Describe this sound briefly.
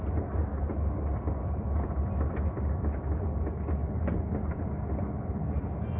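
Steady low engine and road drone heard inside a heavy truck's cab as the lorry rolls slowly forward, with a few faint clicks.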